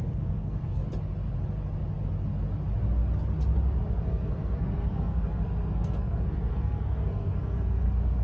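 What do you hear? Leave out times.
Electric train running through a long rock tunnel, heard from the driver's cab: a steady low rumble of wheels on rail with scattered faint clicks.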